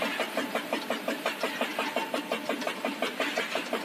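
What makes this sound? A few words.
factory machinery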